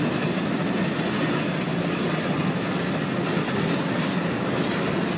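Train running along a railway track: a steady noise of wheels on rail that cuts off suddenly near the end.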